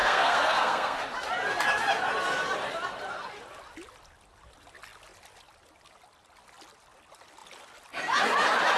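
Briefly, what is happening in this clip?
People laughing and chuckling in two bursts.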